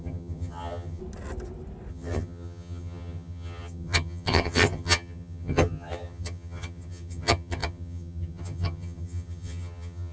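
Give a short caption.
Metal hand tools clinking and clicking against the bolts and steel of the car's underside as rear suspension bolts are worked on: scattered sharp knocks and jingles.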